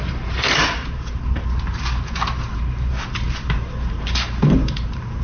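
Short knocks and clicks of a plywood bench board and its metal hinge brackets being shifted and lined up by hand, the loudest about half a second in and another near the end, over a low steady hum.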